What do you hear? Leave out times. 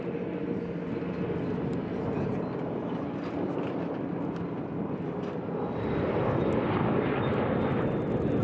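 F-16 fighter jet engines in flight.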